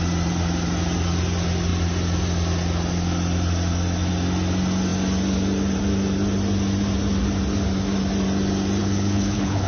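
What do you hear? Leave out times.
Off-road car's engine running steadily with a low, even drone that holds the same pitch throughout.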